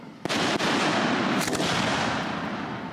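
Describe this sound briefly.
Aerial firework shells bursting.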